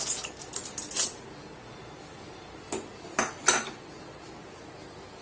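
Dry macaroni rattling out of a small ceramic bowl into a pan of water, a clatter of about a second near the start, followed two and a half to three and a half seconds in by three sharp clinks of kitchenware.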